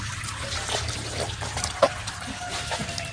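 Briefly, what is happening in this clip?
Water poured from a plastic dipper over a puppy, splashing and dripping off its wet fur, with hands rubbing and scrubbing the soaked coat; faint, with many small scattered splashes and drips.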